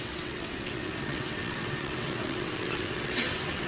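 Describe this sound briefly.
Short, sharp crackles of dry leaf litter, probably from a monkey stepping or foraging.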